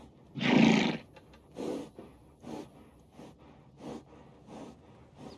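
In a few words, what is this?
horse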